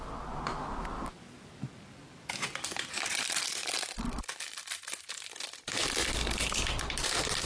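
Silver foil blind bag being torn open and crinkled in the hands, in two spells of crackling: one starting about 2.3 s in, and a louder one from about 6 s in.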